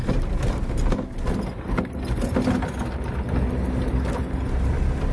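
4x4 vehicle driving over a rough, stony dirt track: a steady low engine rumble with frequent knocks and rattles from the bumpy ground.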